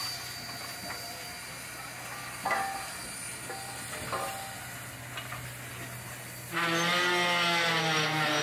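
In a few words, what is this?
steam whistle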